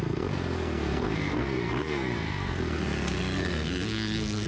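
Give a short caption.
Kawasaki motocross bike's four-stroke engine revving and pulling away.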